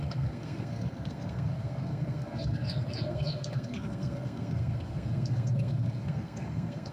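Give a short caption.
Riverside outdoor ambience: a steady low rumble with faint, scattered high chirps throughout.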